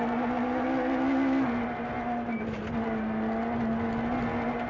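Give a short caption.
Peugeot 106 F2/13 rally car's four-cylinder engine heard from inside the cabin at speed on a rally stage.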